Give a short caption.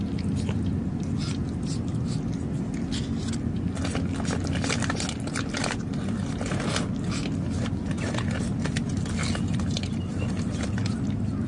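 A cat crunching dry food.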